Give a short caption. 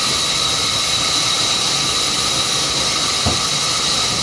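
Sawmill saw cutting lengthwise through a mango log: a steady high-pitched whine over a hiss, running without a break.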